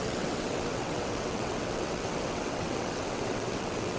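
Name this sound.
waterfall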